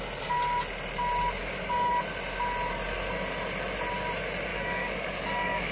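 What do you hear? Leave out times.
MACAO compact wheel loader's engine running.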